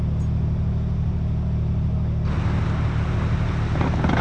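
Steady low rumble of wind buffeting the microphone, joined about halfway by a sudden rushing hiss that grows louder near the end.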